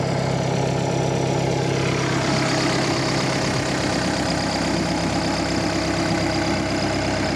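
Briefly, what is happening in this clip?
Hyundai Robex 80CR-9A excavator's diesel engine idling steadily.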